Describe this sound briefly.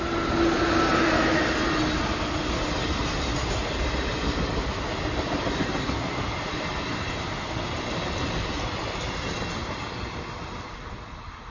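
E464 electric locomotive with six double-deck coaches passing at speed.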